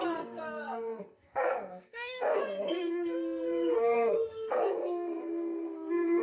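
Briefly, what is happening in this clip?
A large black dog and a woman howling together.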